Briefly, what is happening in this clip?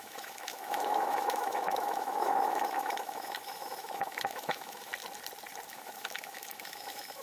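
Underwater reef ambience.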